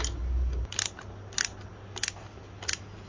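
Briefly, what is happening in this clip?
Metal hand tools clicking and tapping on a bicycle wheel's axle nut and hub, a run of sharp single clicks.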